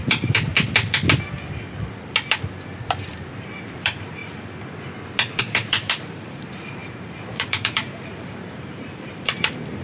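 Wood chisel cutting into the trunk of a ficus bonsai: short runs of sharp clicks, several a second, with pauses between.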